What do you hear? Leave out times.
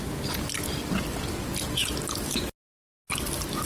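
Close-miked mouth sounds of a person chewing roast lamb leg meat.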